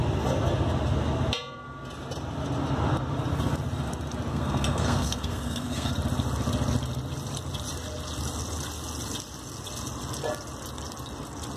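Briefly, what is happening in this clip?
Oil sizzling on a flat iron griddle as cut boiled eggs fry, with a metal spatula clicking and scraping against the iron.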